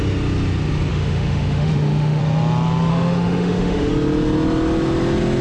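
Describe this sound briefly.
Aprilia RSV4 Factory's V4 engine under riding, its revs rising and falling again and again as the bike speeds up and slows, with a few quick jumps in pitch at gear changes, over a steady rush of wind.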